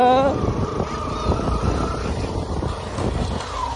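Motorcycle running while riding along a rough dirt road, with wind on the microphone and a steady low rumble; a brief voice at the very start.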